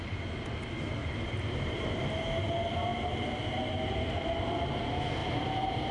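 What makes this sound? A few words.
train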